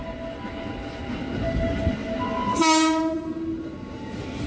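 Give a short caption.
JR 205 series electric commuter train running into the station past the platform, with steady rolling wheel and motor noise. It sounds its horn.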